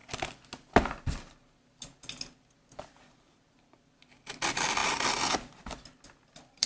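Light taps and rustles of a cardboard booster box being handled, then, about four and a half seconds in, a blade slicing through the box's plastic shrink wrap with a tearing sound lasting about a second, followed by a few light clicks.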